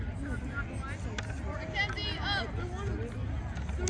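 Distant voices of several people talking and calling out, too faint to make out words, over a steady low rumble of wind on the microphone.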